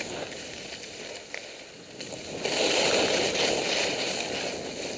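Skis carving and scraping over packed snow on a steep piste: a steady hiss that grows louder a little past halfway through with a turn, then eases off.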